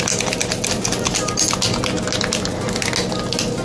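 Plastic MRE packets being handled and crinkled, an irregular run of small clicks and crackles.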